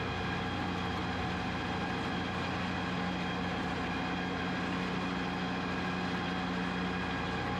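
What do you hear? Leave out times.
Diesel tractor engine running at a steady speed: a constant, even drone that does not change through the whole stretch.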